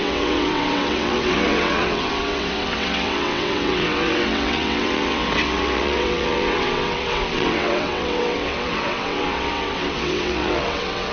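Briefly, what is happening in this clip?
Electric pump motor of a RedFox knapsack disinfectant sprayer humming steadily, growing slowly fainter.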